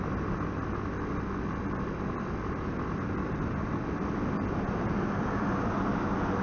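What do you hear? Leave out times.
Yamaha Fazer 250 motorcycle cruising at road speed: steady wind rushing over the microphone with the engine's even hum underneath.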